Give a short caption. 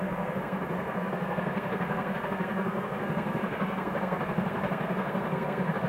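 Distant steam locomotive working a train under steam, its exhaust beats merged into a steady rumble with no separate chuffs.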